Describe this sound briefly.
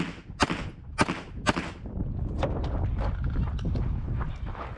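Rapid 9mm pistol fire from a Glock 34: strings of sharp shots, often in quick pairs, broken by short pauses.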